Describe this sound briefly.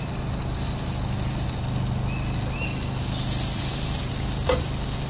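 Raw chicken sizzling as pieces are laid one by one on the hot grate of a Coleman portable propane grill, with a few light clicks of metal tongs on the grate.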